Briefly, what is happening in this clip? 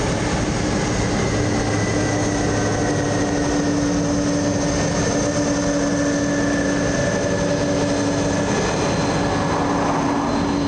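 Airbus A330's twin jet engines running at low taxi power as the airliner taxis past and turns away: a steady whine over a low hum.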